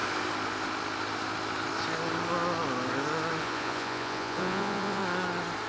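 Motorcycle engine running at a steady cruise, heard from the rider's own bike. Twice in the second half a separate wavering hum rises and falls over it.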